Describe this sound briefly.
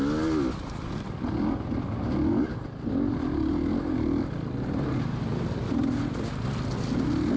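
GasGas EC250 two-stroke enduro bike engine under way, revving up and falling back again and again as the throttle is opened and closed over rough, rutted ground.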